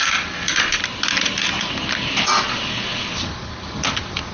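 Stainless steel heat-treating foil being handled: a run of light crinkles and clicks, a short rustle about two and a half seconds in, and one sharp click about four seconds in, then quieter.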